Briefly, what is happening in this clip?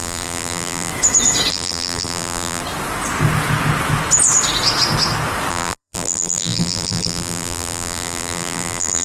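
Songbirds singing.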